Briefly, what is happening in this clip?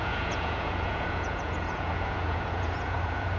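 KiHa 40/48 series diesel railcars approaching from a distance: a low diesel engine throb with rail running noise.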